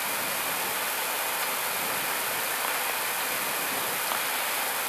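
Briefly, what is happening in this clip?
Steady rushing hiss of air noise in an Airbus A320 cockpit on short final, even and mostly high-pitched.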